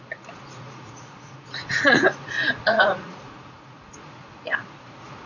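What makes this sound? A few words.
woman's voice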